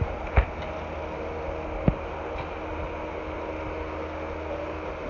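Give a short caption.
Steady low machine hum, with a few sharp knocks.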